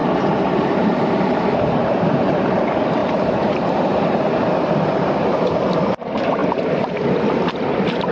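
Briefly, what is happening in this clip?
Waterfall rushing: a steady, loud wash of falling water.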